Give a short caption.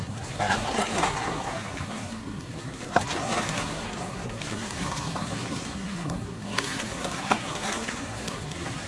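Harbour tour boat underway: its engine hums steadily while water splashes and rushes along the hull.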